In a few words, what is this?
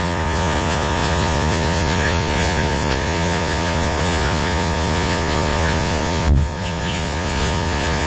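machine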